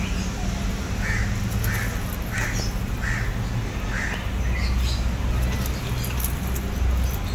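An animal calling: a run of about six short, high calls in quick succession, over a steady low background hum.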